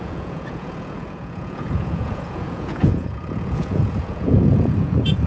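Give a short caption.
JCB 3DX backhoe loader's diesel engine running under load. A long, loud rush of loose soil and gravel is tipped from its loader bucket into a steel tipper truck body.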